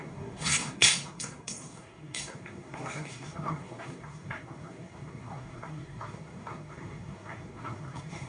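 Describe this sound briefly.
Metal fork and spoon tapping and scraping on a ceramic dinner plate while eating, with a run of small taps and a few sharper clinks.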